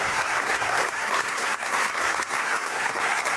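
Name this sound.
applause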